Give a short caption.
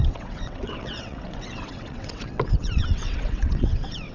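A flock of waterbirds calling constantly in many short calls.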